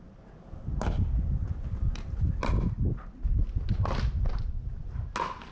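Pickleball paddles striking the hollow plastic ball in a rally: four sharp pops about a second and a half apart, the loudest near the middle, with fainter ticks between them.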